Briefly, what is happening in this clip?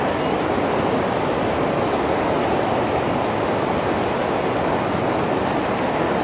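Shallow river rapids rushing steadily over a rocky bed, a loud, even wash of water.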